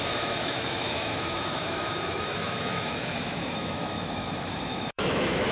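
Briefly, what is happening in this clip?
F-35B's jet engine whining steadily with high-pitched tones, slowly growing quieter.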